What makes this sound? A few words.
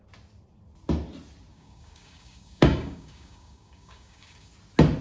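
knock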